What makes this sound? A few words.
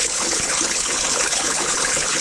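storm drain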